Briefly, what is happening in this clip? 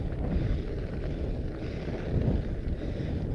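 Wind buffeting an action camera's microphone while a fat bike's knobby tyres roll over a dirt and gravel track, a steady low rumble.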